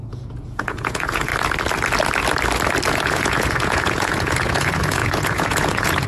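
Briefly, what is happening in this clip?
A short hush after the orchestra's last chord dies away.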